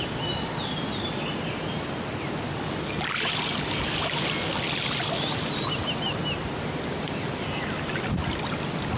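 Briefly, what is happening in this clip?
Calm sea lapping softly at the edge of a pebbly beach under a steady low hiss, with a few brief louder laps and scattered short bird chirps.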